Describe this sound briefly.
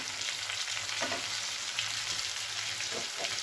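Potato wedges, onion and freshly added tomato pieces frying in mustard oil in a kadai: a steady sizzling hiss, with a few sharp pops scattered through it.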